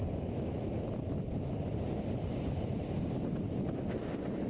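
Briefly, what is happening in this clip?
Loud, steady wind rush buffeting the microphone at downhill longboarding speed, with the rumble of longboard wheels rolling over asphalt.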